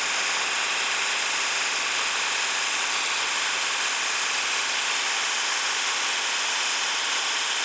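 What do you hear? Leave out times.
Wells-Index vertical milling machine running.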